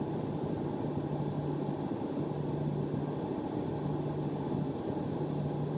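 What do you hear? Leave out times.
Jet airliner cabin noise at a window seat during the climb after takeoff: a steady rush of engine and air noise with a low drone that comes and goes.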